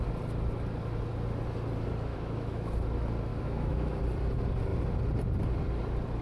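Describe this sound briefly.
A car driving slowly along a block-paved street: a steady low engine and tyre rumble.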